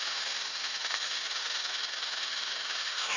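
A stacked 3D-printed plastic LEGO sorter being shaken to sift bricks, with the trays rubbing and scraping against each other and the LEGO pieces shifting inside as a steady hiss. The sound cuts off suddenly just before the end.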